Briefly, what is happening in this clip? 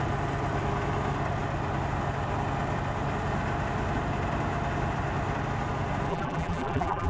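Cummins 14-litre inline-six diesel of a 1986 Peterbilt 359 dump truck running steadily while its PTO drives the hydraulic hoist that raises the dump bed.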